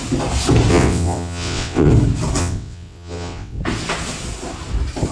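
Cardboard box and clear inflatable plastic air-cushion packing being handled: irregular rustling and scraping, with knocks as the packs are pulled out and set down, the loudest a sharp thump about two seconds in.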